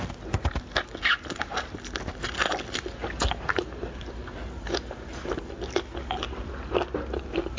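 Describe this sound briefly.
Shell of a large raw, soy-marinated prawn crackling and cracking in short, sharp clicks as it is peeled apart by hand, with chewing of the prawn meat.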